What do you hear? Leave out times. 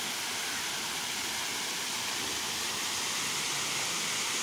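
Small waterfall spilling over a stone weir into a rocky stream: a steady rush of falling water that swells and eases slightly.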